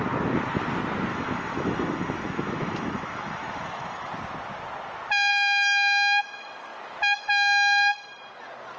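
Wind and road rush from a bicycle ridden at speed, easing off as it slows. Then a loud horn on one steady pitch: a blast of about a second, a very short toot, and a second blast of under a second.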